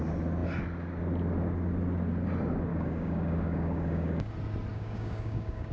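Speedboat running under way towing a tube: a steady low engine drone mixed with rushing water and wind buffeting the microphone. The sound changes abruptly about four seconds in.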